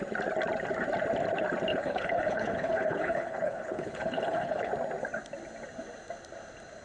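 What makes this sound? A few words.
scuba bubbles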